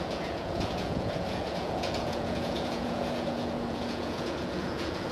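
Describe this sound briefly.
A large oil tanker's engine running as the ship passes.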